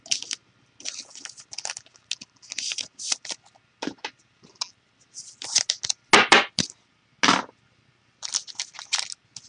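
Trading cards and red foil card-pack wrappers being handled, with scattered short crinkles and clicks and a louder cluster of crackling about five and a half seconds in.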